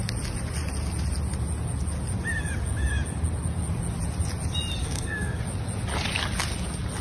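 Outdoor ambience with a steady low rumble, a few short chirping bird calls in the middle, and a rustle near the end.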